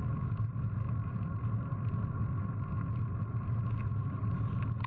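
Mountain bike rolling over paving: a steady heavy rumble with a constant high whine and faint light rattles, as heard through a GoPro's waterproof case.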